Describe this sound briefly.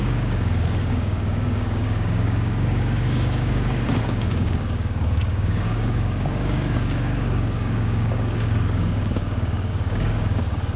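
ATV engine running at low speed while riding along a rough forest trail: a steady low drone, with scattered knocks and rattles from the bumps.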